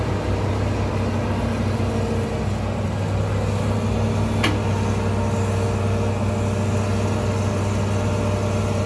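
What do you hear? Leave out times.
Hitachi Zaxis 210LC-5G long-reach excavator's diesel engine running steadily under work, with a few short knocks scattered through.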